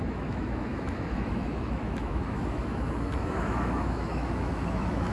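Steady rumble of road traffic, with faint light ticks about once a second.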